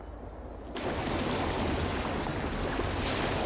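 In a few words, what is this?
car door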